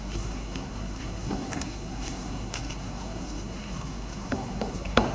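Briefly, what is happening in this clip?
Eating rice by hand from a steel plate: fingers mixing and scooping rice with scattered light clicks against the metal, along with chewing.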